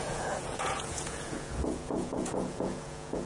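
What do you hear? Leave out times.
A cloth rubbing across a whiteboard, wiping it clean.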